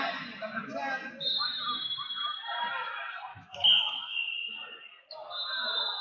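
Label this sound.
whistle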